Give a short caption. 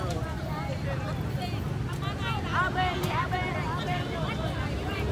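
Motorbike engine idling close by, a steady low rumble, with a crowd of people talking around it.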